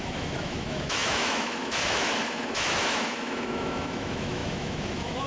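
Three pistol shots fired from a kneeling position about a second apart, each smeared into a long burst of noise by the camera's recording, over a steady background hiss.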